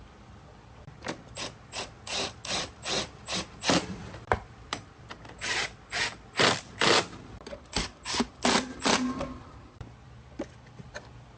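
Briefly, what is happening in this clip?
Fasteners being fitted to a motorcycle's plastic side fairing.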